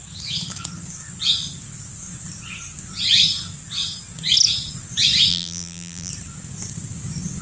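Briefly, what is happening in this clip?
Scattered soft, short chirps and ticks.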